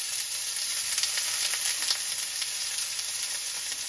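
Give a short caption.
Wet vegetables, just lifted from water, hitting hot oil in a steel kadai and sizzling loudly.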